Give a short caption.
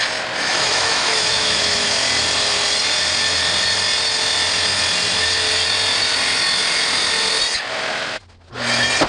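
Track saw running and cutting along its guide rail through the slab tabletop, a steady loud high whine.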